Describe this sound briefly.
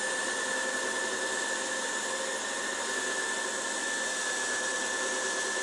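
Glass ring saw running and cutting through textured art glass: a steady motor whine over the hiss of the diamond blade grinding through the glass.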